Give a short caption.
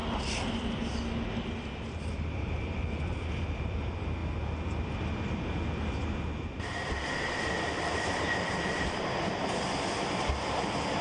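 Interior running noise of a Shinkansen bullet train at about 150 mph: a loud, steady rumble and rush.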